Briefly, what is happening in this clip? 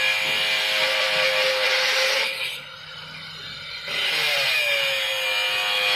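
Angle grinder with a 4-inch abrasive cut-off wheel cutting through a stainless steel rod in a vise, five cuts one after another. Each cut begins with a falling whine as the wheel bites.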